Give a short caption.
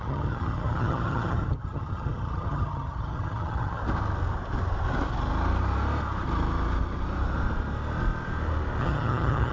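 Motorcycle engine running while the bike is ridden along a street.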